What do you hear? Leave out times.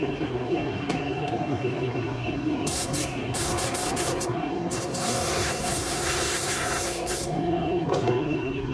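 CNC router with a horizontal milling spindle running.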